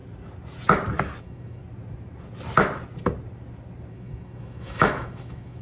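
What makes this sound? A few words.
knife chopping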